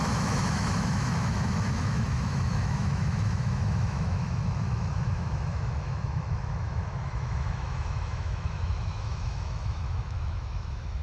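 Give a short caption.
Four Lycoming ALF502 turbofans of a BAe 146-200 at takeoff power during the takeoff roll: a steady jet roar with a high fan whine.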